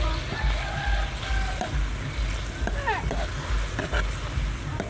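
Sauce sizzling in a metal wok while a steel ladle stirs it, with four sharp clinks of the ladle against the wok.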